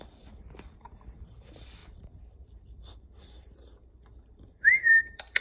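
A person whistles once to call a dog: a short, loud note that rises quickly and then holds steady for about half a second near the end. Before it there are only faint scattered rustles.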